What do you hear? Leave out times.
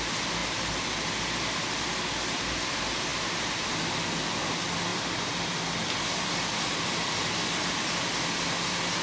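Steady hiss with a low hum underneath, from the workshop's circular sock-knitting machines and their suction air lines.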